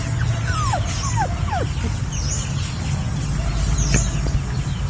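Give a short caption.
Puppies whimpering.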